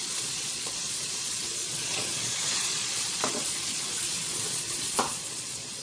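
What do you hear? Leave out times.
Freshly rinsed chana dal (split Bengal gram) sizzling steadily in a hot steel kadai as its water cooks off.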